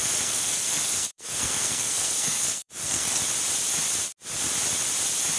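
Aluminium stovetop pressure cooker whistling: steam hisses in a high-pitched blast through the weight valve as the cooker reaches full pressure and vents. Four whistles come one after another, each about a second and a half long and each stopping abruptly. These counted whistles mark the dal and chayote cooking through.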